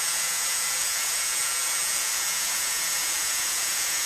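Handheld circular saw fitted with an abrasive metal-cutting disc, cutting through steel rebar under load: a loud, steady, high-pitched grinding whine.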